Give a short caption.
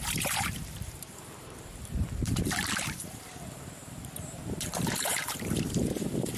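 Muddy pond water splashing and trickling in several short bursts at the bank.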